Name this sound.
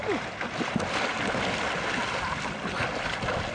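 water splashing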